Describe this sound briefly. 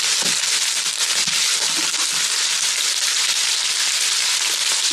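Beef and green vegetables sizzling as they are stir-fried in a large steel wok, with a wooden spatula scraping and knocking against the pan.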